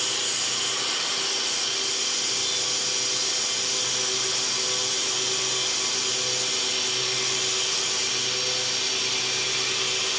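1995 Haas VF-3 CNC vertical mill cutting a metal block with an end mill, a steady machining drone with a few held tones that come and go as the cut loads the spindle. Under it runs a constant hiss from the mist-lube spray nozzle aimed at the cutter.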